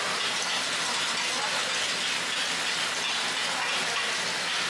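Takoyaki batter sizzling on a hot griddle in a steady hiss, with irregular light clicks and scrapes of metal picks turning the balls.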